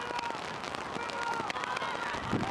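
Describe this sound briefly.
Wind buffeting the microphone.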